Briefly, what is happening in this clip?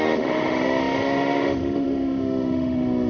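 KTM RC250's single-cylinder engine accelerating hard through the gears.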